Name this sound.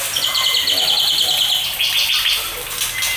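white-rumped shama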